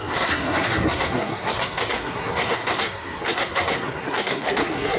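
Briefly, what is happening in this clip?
An express train, a WAP-4 electric locomotive hauling ICF passenger coaches, passing close by at speed: a loud rumble of wheels on rail with a steady, rhythmic clickety-clack.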